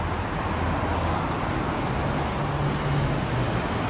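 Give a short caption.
Busy city road traffic: cars, vans and trucks passing.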